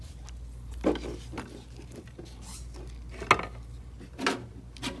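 Hard plastic external ink tanks of a continuous ink supply system clicking and knocking as gloved hands handle and move them. There are a few light knocks, with the sharpest click about three and a half seconds in.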